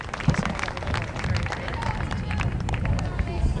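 Open-air field ambience: a steady low rumble of wind on the microphone, with faint distant voices and scattered sharp ticks.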